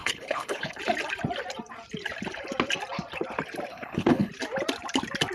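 Liquid splashing and trickling into a container while lemon juice is made, with scattered sharp knocks, the loudest about three and a half seconds in.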